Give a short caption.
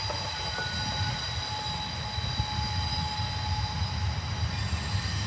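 Double-stack intermodal freight train rolling past.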